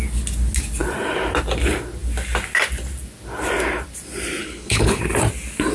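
Plastic dip powder jars and their cardboard box being handled: scattered light clicks, taps and rustles, with a louder knocking clatter about four and a half seconds in.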